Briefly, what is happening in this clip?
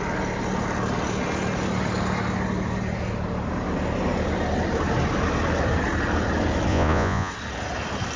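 Diesel engine of a volumetric concrete truck idling, heard from beside the truck, steady.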